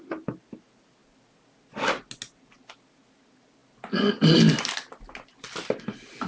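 A man clearing his throat, the loudest at just under four and a half seconds in, with a few faint clicks near the start.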